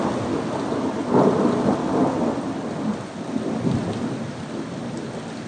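Thunder: a sudden sharp clap, then a long rolling rumble that swells again about a second in and slowly fades.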